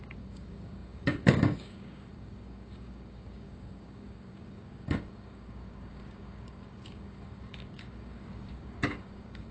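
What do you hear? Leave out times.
Small screwdriver clicking on screws in the plastic housing of a Thermacell mosquito repeller as two screws are removed, a handful of sharp clicks and clacks of handled plastic parts.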